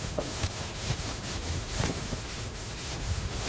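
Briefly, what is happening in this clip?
A sponge wiping across a chalkboard in repeated faint strokes.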